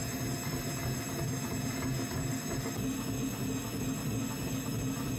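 Electric meat grinder running steadily, its motor humming as the auger forces crumbled coloured powder out through the perforated cutting plate, with a few faint crunching clicks.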